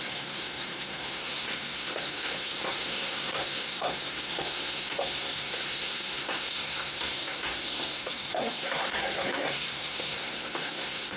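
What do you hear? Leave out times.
Chopped onions sizzling as they sauté in a hot pot, with a wooden spatula scraping and knocking against the pot as they are stirred.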